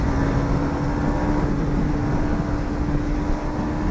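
KTM Duke 250 single-cylinder engine running at a steady cruising pitch, dipping slightly just after the start and then holding even, with heavy wind noise on the microphone.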